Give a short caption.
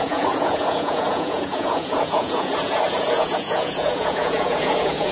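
Hypertherm Powermax85 air plasma torch cutting through 1-inch AR-400 steel plate: a steady, loud hiss of the arc and compressed air, broken by two very short gaps.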